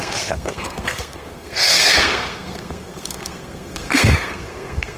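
A short breathy sniff close to the microphone about two seconds in, then a brief knock with a low thud about a second before the end.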